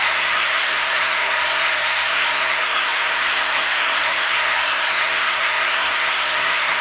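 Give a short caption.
HobbyZone Super Cub RC plane's electric motor and propeller running at a steady pitch, heard from the onboard camera with a loud rush of air over it.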